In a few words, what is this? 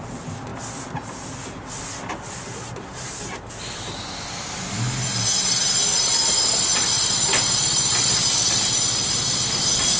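paintbrush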